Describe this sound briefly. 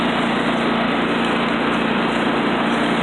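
Riding lawn mower's small engine running steadily while the mower drives across grass, an even, unchanging drone.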